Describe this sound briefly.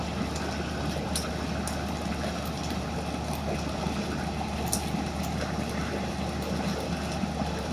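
Holland truck-mounted flash-butt rail welding machine running steadily through an automatic weld: a constant hum from the machine and its generator.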